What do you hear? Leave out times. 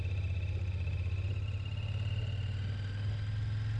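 Royal Enfield motorcycle engine running steadily while riding, with a steady high-pitched whine over the low engine drone.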